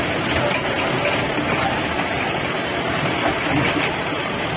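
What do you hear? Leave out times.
Jeep driving on an off-road trail: steady engine and road noise with no clear rhythm.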